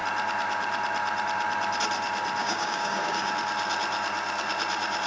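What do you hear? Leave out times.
Homemade metal lathe running steadily under power, its motor and drive giving a constant whine with several steady tones over a noisy hiss, while it takes a turning cut with the power feed engaged.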